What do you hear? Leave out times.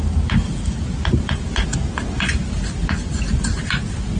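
A metal-tipped tool scraping and picking pressed eyeshadow out of a small plastic compact, making irregular light clicks and scratches as the tip knocks against the case.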